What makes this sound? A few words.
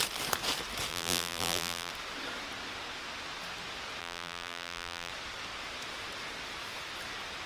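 camera gear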